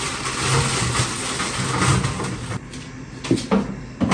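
Frozen French fries rustling and rattling as they are tipped into an air fryer basket, dying away after about two and a half seconds. A few light knocks follow near the end as the basket is handled.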